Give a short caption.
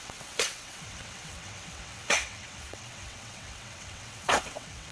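Husked coconuts being struck and cracked open for copra.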